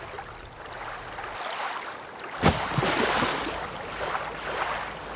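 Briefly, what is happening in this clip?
Waves breaking and washing in, in two surges.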